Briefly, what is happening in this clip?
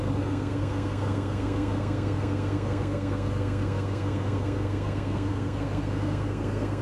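Robin DR400 light aircraft's piston engine and propeller running steadily in flight, heard inside the cockpit as a loud, constant drone.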